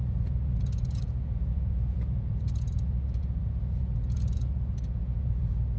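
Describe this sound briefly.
Socket ratchet clicking in short bursts as new studs, each locked with two nuts, are run into a Detroit Series 60 exhaust manifold. Under it, the steady low drone of an idling engine.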